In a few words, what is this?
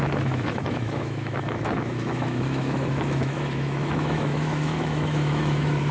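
ATV engine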